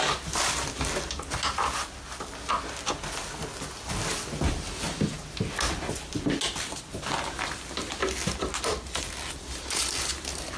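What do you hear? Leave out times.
Scattered clicks and knocks of hands and tools working on the machine.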